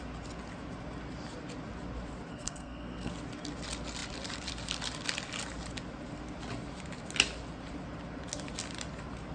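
Trading cards and clear plastic card stands being handled: light clicks and rustles of card and plastic, with one sharper click about seven and a half seconds in. A faint steady low hum lies underneath.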